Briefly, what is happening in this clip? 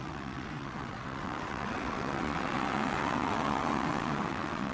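Street traffic with two vehicles driving past.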